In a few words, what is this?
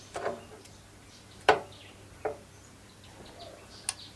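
metal parts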